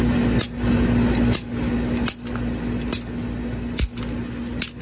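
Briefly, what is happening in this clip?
A metal bar striking a plastic flip phone on concrete again and again, a string of sharp cracks and clinks.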